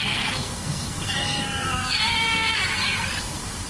Burland Croft Trail, Trondra, Shetland Islands, UK - Lamb and sheep calling to each other, with chickens clucking
This is a recording featuring lambs, a sheep and some chickens that live on the Burland Croft Trail; an amazing place run by Tommy and Mary Isbister. Tommy and Mary have been in Trondra since 1976, working and developing their crofts in a traditional way. Their main aim is to maintain native Shetland breeds of animals, poultry and crops, and to work with these animals and the environment in the tried-and-tested ways that sustained countless generations of Shetlanders in the past. The Burland Croft Trail is open all summer, and Mary and Tommy were incredibly helpful when I visited them, showing me around and introducing me to all their animals and also showing me some of the amazing knitwear produced by both Mary, Tommy and Mary's mothers, and their daughter, showing three generations of knitting and textile skill within one family.